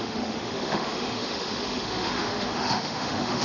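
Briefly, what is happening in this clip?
Steady rattling clatter of a mobile vibrating rock screen working through quarry stone, over the running diesel engine of a Caterpillar 320 excavator.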